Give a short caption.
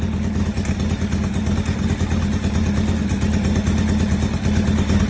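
TP Engineering 121-cubic-inch V-twin of a custom Exile chopper running and revved through its internal twist-grip throttle: it rises and falls a few times.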